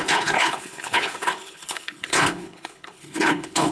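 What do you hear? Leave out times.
Clatter and knocks of hard plastic and metal PC parts and cables being handled while the optical drive's ATA cable is plugged in. The sounds come as a few sudden knocks and rattles with short quiet gaps between.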